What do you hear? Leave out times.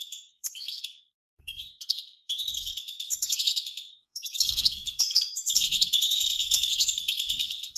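A mixed flock of European goldfinches, males and females, calling and twittering in chorus.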